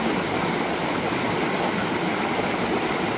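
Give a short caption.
A shallow, rocky stream rushing steadily over stones, a constant even rush of water.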